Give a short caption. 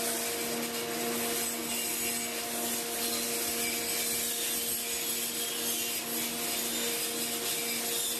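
Power grinder running against metal.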